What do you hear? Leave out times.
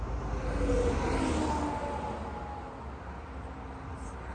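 Highway traffic passing close by: a run of cars and a truck, each swelling and fading with tyre roar and engine tones that drop in pitch as they go past.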